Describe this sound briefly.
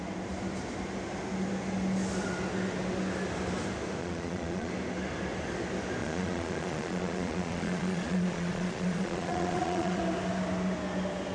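Metro train pulling into an underground station: steady running noise with a strong hum and an electric motor whine that falls in pitch as the train slows.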